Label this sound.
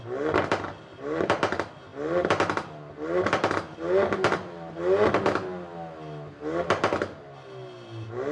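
car engine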